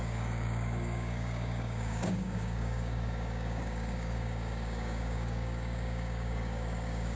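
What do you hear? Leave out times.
John Deere 575 skid steer's diesel engine running at low speed.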